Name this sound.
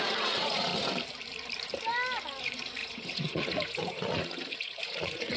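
water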